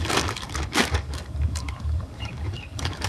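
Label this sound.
fish skin handling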